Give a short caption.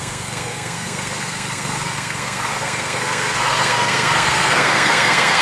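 A 5-inch-gauge model Southern Railway Class L1 4-4-0 miniature train running on its track with riders aboard.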